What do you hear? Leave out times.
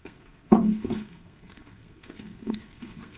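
Chewing and small mouth sounds of a person eating scrambled egg by hand, with a few sharp clicks as fingers scrape and tap a steel plate.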